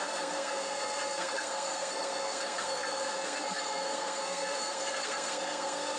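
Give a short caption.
Steady multi-tone hum of the ferry's machinery, with a dense run of small rattles and creaks from the interior fittings as the ship rolls in a swell.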